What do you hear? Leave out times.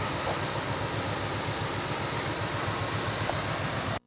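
Amtrak GE Genesis P42DC diesel locomotive running steadily as it slowly pulls its train away, a mix of engine drone and whine.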